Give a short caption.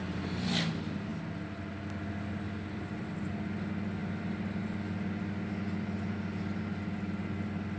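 Steady low drone of a moving train heard from inside a passenger carriage, with a few brief clicks scattered through it.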